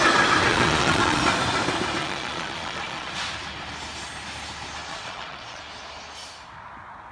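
Freight wagons of a passing train rolling by close at hand, steel wheels on the rails, the sound fading as the train moves away. It drops abruptly to a quieter steady background about six seconds in.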